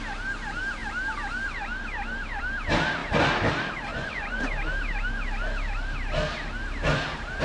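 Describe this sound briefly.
GWR 57xx pannier tank no. 7714 starting away. A hiss of steam comes first.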